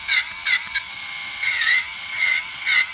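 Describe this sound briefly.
Nail Master electric nail drill running with a blue-band ceramic corn-cut bit, grinding gel polish off a fingernail. A steady high whine dips in pitch each time the bit bears down on the nail.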